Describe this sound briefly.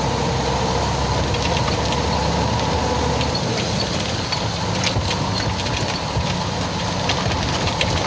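Iveco truck's diesel engine running steadily as the truck drives slowly along a dirt road, heard from inside the cab.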